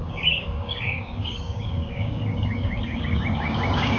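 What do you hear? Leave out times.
Small songbirds chirping, with a rapid trill that comes and goes, over a low outdoor rumble.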